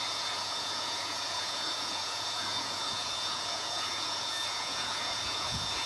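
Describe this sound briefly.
Orange pet grooming blower (dog dryer) running steadily: a constant rushing air noise with a steady high whine.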